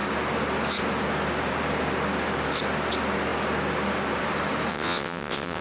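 Carving knife slicing small cuts in basswood: five short, crisp snicks spread over a few seconds against a steady low hiss.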